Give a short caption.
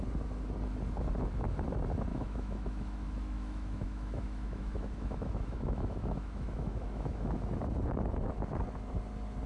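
Motorboat engine running steadily under way, with the wake rushing behind and gusts of wind buffeting the microphone.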